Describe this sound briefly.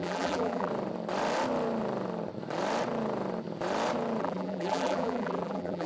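1971 Dodge Charger's 360 cubic-inch V8 heard close at the exhaust.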